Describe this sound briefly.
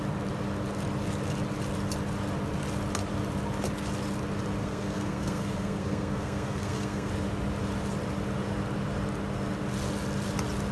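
Small metal motor-fader parts being handled over a steady low hum, with a few sharp clicks.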